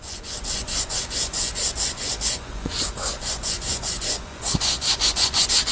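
A brush rubbing quickly back and forth on canvas in rapid scratchy strokes, about five a second, with two short pauses near the middle.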